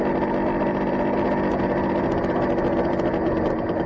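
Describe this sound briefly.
Yamaha RS100T's 100cc single-cylinder two-stroke engine running on the move.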